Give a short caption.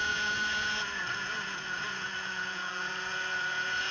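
Onboard sound of a superkart's twin-cylinder two-stroke engine at racing revs.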